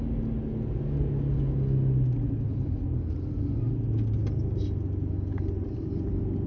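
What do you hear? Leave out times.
Subaru Impreza WRX STi's turbocharged flat-four engine pulling hard on a race track, its pitch climbing through the revs and dropping sharply at two gear changes.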